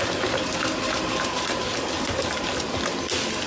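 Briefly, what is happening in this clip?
Hand wire whisk beating thick pancake batter in a mixing bowl: quick, irregular clicks and taps of the whisk against the bowl.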